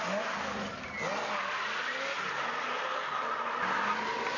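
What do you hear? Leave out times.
A car doing a burnout.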